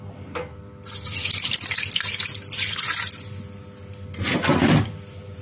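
Water poured in a stream into a saucepan of raw seasoned chicken drumsticks for about two seconds, adding the water to parboil them. A brief knock follows near the end.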